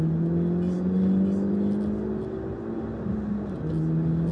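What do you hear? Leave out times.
A motor vehicle engine accelerating.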